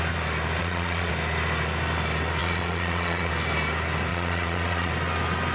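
Case IH Maxxum tractor's diesel engine running steadily at working speed while pulling a tillage implement through dry soil: an even, unbroken drone.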